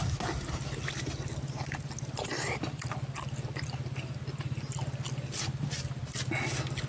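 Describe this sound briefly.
Close-up chewing and wet mouth sounds of a man eating rice and spicy pork curry by hand, with irregular short clicks and a few louder ones scattered throughout.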